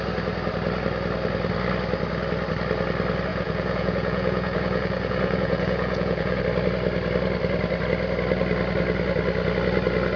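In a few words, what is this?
tractor engine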